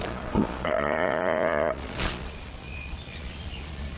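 A whitetail deer grunt: one buzzy, wavering call about a second long.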